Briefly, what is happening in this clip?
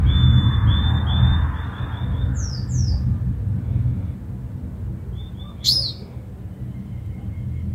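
Small songbirds calling around a hanging trap cage.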